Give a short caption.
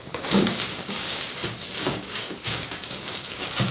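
Clear plastic wrapping bag crinkling and rustling in irregular crackly bursts as it is handled and pulled off a hard-shell suitcase.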